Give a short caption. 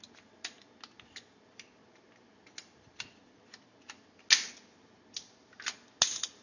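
Scattered sharp metallic clicks and clacks of AR-15 rifle parts being fitted and worked by hand.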